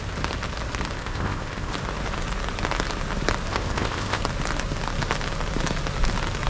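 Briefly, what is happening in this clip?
Steady rain falling and hitting surfaces, with many separate drop ticks.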